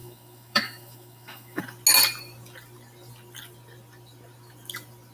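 A metal fork clinking and scraping against a glass plate and glass bowl, a few separate clinks with the loudest about two seconds in.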